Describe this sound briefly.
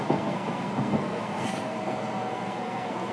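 Running sound of an N700-series Shinkansen heard inside a passenger car: a steady rumble and hiss.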